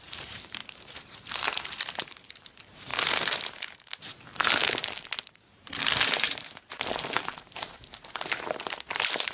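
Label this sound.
slime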